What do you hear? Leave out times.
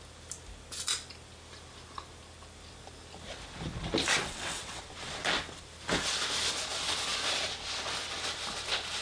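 Close-up eating sounds: chewing, with scattered clicks and taps of cutlery or food containers.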